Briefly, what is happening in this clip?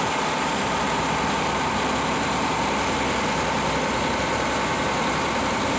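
Versatile 2375 four-wheel-drive tractor's Cummins diesel engine running steadily at close range, with a steady high whine over the engine noise.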